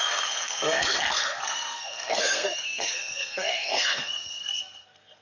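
Large rally crowd cheering, with long, high, steady whistling tones running over the noise and a few short, loud bursts close to the microphone at about one, two and three and a half seconds in, before it dies away near the end.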